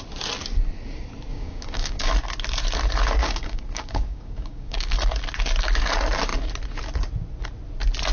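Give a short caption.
Foil wrappers of baseball trading-card packs being torn open and crinkled, one pack after another.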